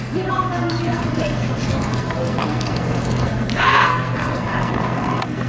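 Indistinct voices with one loud call about three and a half seconds in, over a steady low hum.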